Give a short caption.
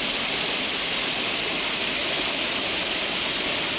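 Fountain water splashing and falling steadily, an even rush with no breaks.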